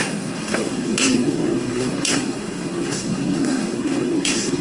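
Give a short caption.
Metal spatula stirring and turning katuk leaves and baby corn in a wok, scraping and striking the pan several times at irregular intervals.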